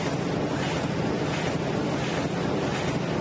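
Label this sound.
factory machine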